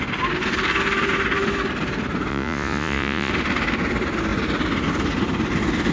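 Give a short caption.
Steam locomotive hauling a train of coaches, approaching under steam and growing steadily louder.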